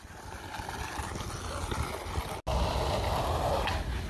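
Skateboard wheels rolling on concrete, a steady rumble that cuts out for an instant about two and a half seconds in and comes back louder, with a sharp click near the end.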